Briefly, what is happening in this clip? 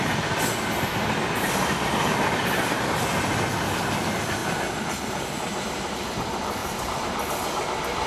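Express train's passenger coaches rolling past at speed, wheels running over the rails.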